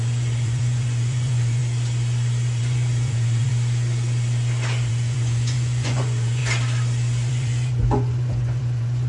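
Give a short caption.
Ground beef and chopped onion sizzling faintly as they brown in a frying pan, over a steady low hum.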